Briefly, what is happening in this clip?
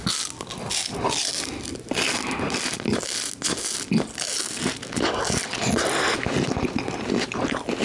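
Close-miked eating of a soft-serve ice cream in a wafer cone: repeated bites and crisp crunching of the cone, with chewing and mouth sounds.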